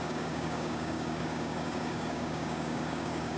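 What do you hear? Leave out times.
Van's RV-6 single-engine light aircraft's piston engine and propeller running steadily in level flight, heard inside the cockpit as a constant drone with a rushing noise over it. Pitch and loudness do not change.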